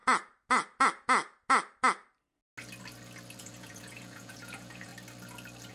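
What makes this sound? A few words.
ducks and pigs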